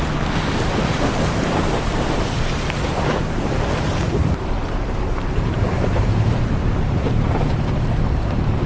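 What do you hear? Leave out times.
Strong wind buffeting the microphone over waves, with a low steady hum from a passing ship.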